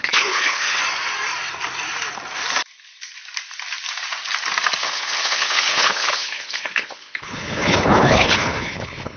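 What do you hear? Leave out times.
Loose gravel, stones and dirt crunching and scattering under the wheels of a Unitree B2-W wheeled robot dog, in a few separate stretches that break off suddenly.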